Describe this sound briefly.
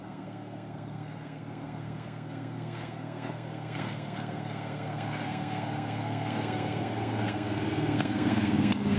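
A 1967 wooden Century Arabian runabout's inboard engine running at speed over the water, with spray hissing off the hull.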